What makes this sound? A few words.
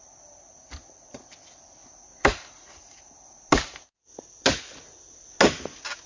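chopping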